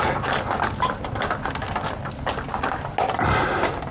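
Irregular light clicks and rustling as curtain fabric is pushed and bunched along a metal spring tension rod, with one sharper click a little over three seconds in.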